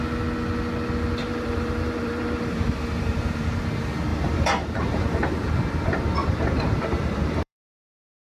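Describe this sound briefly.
Caterpillar 320D excavator's diesel engine running as it tracks up steel loading ramps onto a trailer.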